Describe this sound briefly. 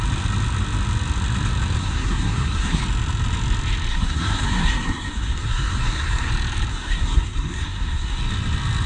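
Enduro motorcycle engines idling with a steady low rumble.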